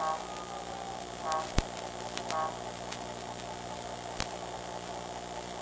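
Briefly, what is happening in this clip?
Steady electrical hum and hiss from a cheap wireless spy camera's radio link, broken by scattered sharp clicks of interference.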